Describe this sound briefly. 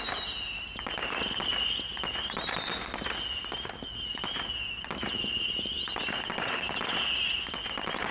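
Brothers Pyrotechnics Night Bugs combination roman candle firing.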